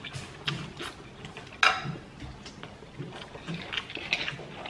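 Eating sounds: a mouthful of instant noodles being slurped and chewed, with small clicks of chopsticks against a bowl and a sharper click about two seconds in. A plastic water bottle is handled near the end.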